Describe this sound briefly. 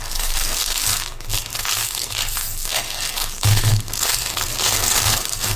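A 2022 Topps Series 2 jumbo baseball-card pack's wrapper being torn open and crinkled by hand.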